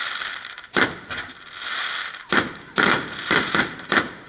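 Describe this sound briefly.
Fireworks display.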